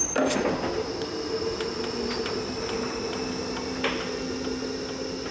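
Vehicle lift lowering a car: a steady low hum with a high hiss, and a few clicks and knocks in the first couple of seconds.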